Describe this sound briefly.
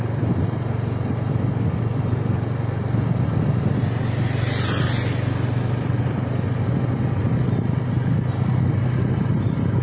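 Engine of a moving vehicle running steadily at cruising speed, with wind and road noise.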